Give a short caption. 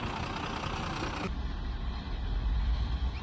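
Diesel engines of heavy logging trucks loaded with logs, running as they drive along a muddy track with a steady low rumble.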